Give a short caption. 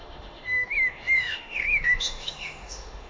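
Eurasian blackbird singing.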